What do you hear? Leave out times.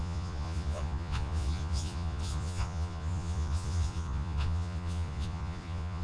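Red squirrel nibbling a nut close to the microphone: scattered small crunching clicks over a steady low rumble.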